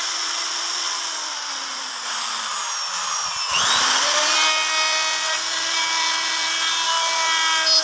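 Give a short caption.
Makita electric router running with a steady high whine as its bit cuts grooves into a wooden panel.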